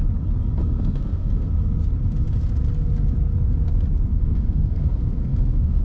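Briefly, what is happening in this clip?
A car driving: steady low rumble of road and engine noise.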